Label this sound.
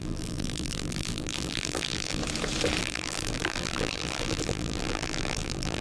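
gym chalk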